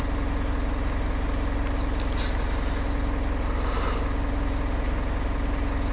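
A steady low mechanical hum that stays at one pitch and level throughout.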